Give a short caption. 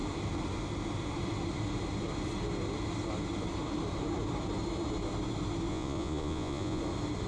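Steady cabin noise inside a Boeing 757-300 with its jet engines at idle while taxiing: a constant hum and low rumble with a few faint, thin high tones above it.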